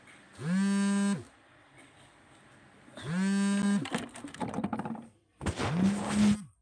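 A mobile phone's vibration motor buzzing in three pulses of just under a second each, about two and a half seconds apart, each swelling in and dying away. Between the second and third buzz there are rustles and knocks as the phone is handled.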